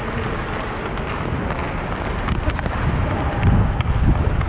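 Hockey skates striding and scraping on rink ice under a steady rush of noise, with a few sharp clicks and some low thumps about three and a half seconds in.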